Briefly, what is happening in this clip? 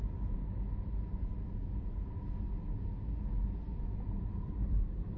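Steady low road and tyre rumble of a car cruising on a wet highway, heard from inside the cabin.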